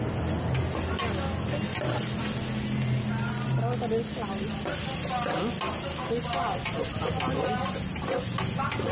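Metal ladle stirring and scraping a prahok and pounded-herb paste as it fries in an aluminium pot, over a steady sizzle, with sharp clicks each time the ladle knocks the pot.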